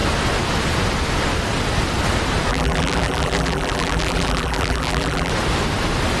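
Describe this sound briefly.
A large waterfall's water rushing as a steady, even hiss.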